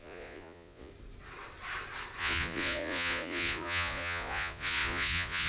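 Wet wipe rubbed briskly back and forth on a laminate floor: a quick run of scrubbing strokes, about three or four a second, starting about a second in.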